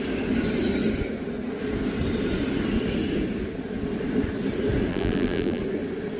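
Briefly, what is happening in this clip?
A long passenger train of Intercity coaches passing at speed close by. There is a continuous loud rumble of wheels on rail with rapid clickety-clack over the joints.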